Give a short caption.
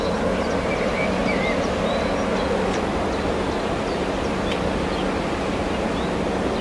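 Steady low hum of a standing diesel locomotive idling, with small birds chirping over it.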